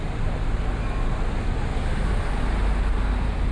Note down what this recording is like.
walking on the Road, Environmental sounds on the street, Traffic Sound, Please turn up the volume, Binaural recordings, Zoom H4n+ Soundman OKM II